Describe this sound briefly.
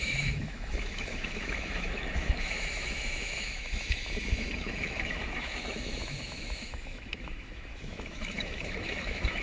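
Scuba diver breathing through a regulator underwater.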